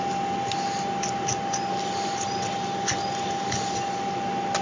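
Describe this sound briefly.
Kitchen knife cutting up a raw whole chicken: scattered faint sharp clicks and snicks as the blade works through the carcass, over a steady faint hum.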